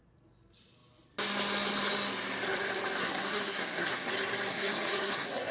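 Electric countertop blender switched on about a second in, its motor then running steadily at full speed as it blends coconut milk with grated coconut. The motor's pitch shifts slightly near the end.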